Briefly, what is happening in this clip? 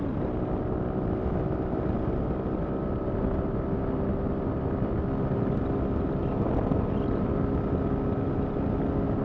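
Sinnis Terrain 125's single-cylinder engine, fitted with an aftermarket Toro exhaust, accelerating through the gears.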